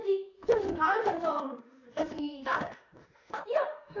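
Children's voices in short bursts of calling and vocalising, with a few sharp clicks or slaps among them.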